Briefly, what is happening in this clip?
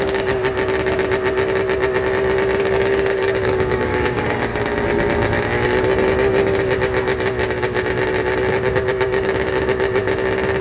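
Drag-racing ATV engines. A quad launches and accelerates away, its pitch climbing and dropping back with each upshift.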